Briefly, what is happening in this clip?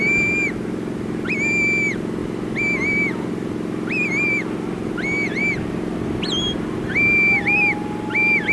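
Sheepdog handler's whistle commands directing the working dog: a long series of short, sharp whistled notes, some held flat and some bending up or down.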